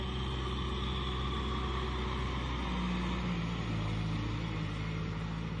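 Kubota M6040SU tractor's diesel engine working under load as it drives a rotary tiller through a flooded rice paddy. The engine note shifts about two and a half seconds in, and its deepest part drops away near the end.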